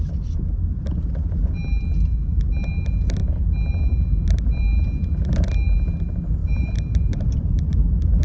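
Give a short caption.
Steady low rumble of a car on the move, heard from inside the cabin.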